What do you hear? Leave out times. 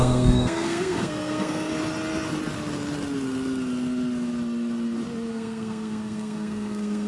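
Motorcycle engines heard from the riders' helmet cameras.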